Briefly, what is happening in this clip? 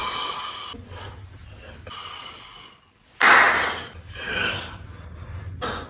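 A man's quiet breathy sighs and gasps.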